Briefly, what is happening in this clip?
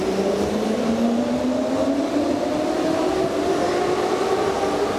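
Hamburg U-Bahn train pulling away: its electric traction motors whine, rising steadily in pitch as it accelerates, over the rumble of the train.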